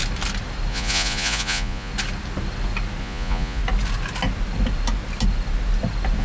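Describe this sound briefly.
Crinkling of a plastic bag and paper wrapper, with light clicks and knocks of chopsticks and a metal hot sandwich pan, as raw sausages are picked out and laid into the pan. The rustling comes in irregular bursts.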